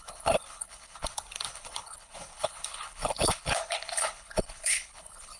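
Handling noise: a few light clicks and taps of plastic parts, starting about a second in, with the sharpest ones near the end.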